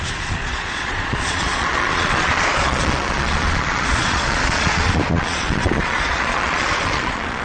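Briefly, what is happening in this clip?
Road traffic going by.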